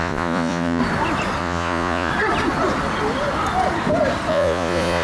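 A dog giving a run of short, high whines, each rising and falling in pitch, coming thickly in the second half.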